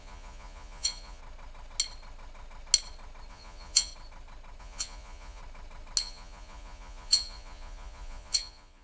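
Mooring pin being hammered into the towpath, a ringing metal clank about once a second, over the steady idle of the narrowboat's diesel engine.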